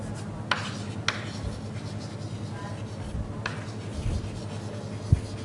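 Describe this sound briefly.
Writing on a lecture-hall board: faint, irregular taps and short scratchy strokes, over a low steady room hum.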